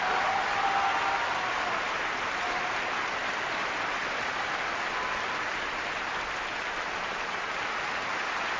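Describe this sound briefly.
Sustained applause from a large concert-hall audience, steady and dense throughout.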